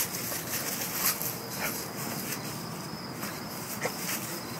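An English bulldog and a brindle puppy scuffling as they play-wrestle on grass and dry leaves: quiet, scattered rustles and paw steps over a steady high hiss.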